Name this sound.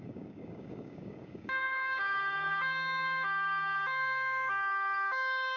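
police siren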